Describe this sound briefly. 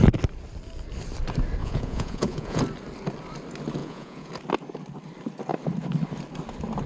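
Mountain bike ridden over rough trail, heard from the rider's own camera: steady noise of tyres and air cut by many sharp rattles and knocks from the bike.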